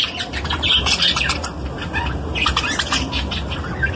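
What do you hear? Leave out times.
A flock of budgerigars chattering: many short, overlapping chirps and squawks.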